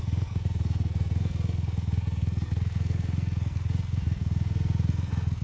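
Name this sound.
ATV engine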